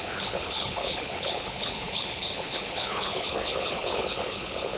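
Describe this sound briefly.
16mm-scale live steam locomotive chuffing steadily as it passes with a freight train, its exhaust beats in a quick, even rhythm, over the light clatter of the wagons' wheels on the track.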